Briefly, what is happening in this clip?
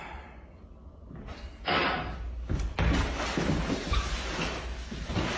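A series of household knocks and thumps.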